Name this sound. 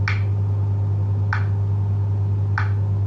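clicks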